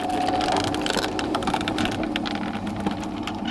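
Roller shutter's tubular motor running in descent as the shutter lowers: a steady hum under a dense clatter of clicks. The motor keeps running while its down limit is being set.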